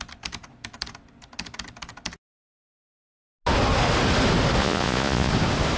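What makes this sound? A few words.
rain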